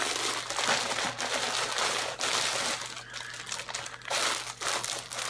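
Plastic bag crinkling as it is handled, in irregular crackling rustles.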